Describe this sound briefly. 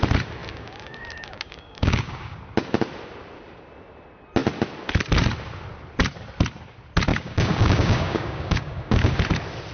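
Aerial fireworks display.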